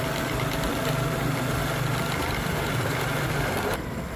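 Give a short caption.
Vehicle engine running steadily.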